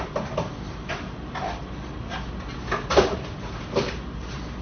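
Someone handling things in a kitchen: a scattered series of light knocks and clicks, like drawers, cupboard doors and items being moved, with the sharpest knock about three seconds in.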